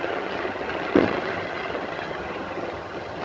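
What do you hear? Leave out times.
Steady hiss of an old film soundtrack, with a few separate knocks scattered through it.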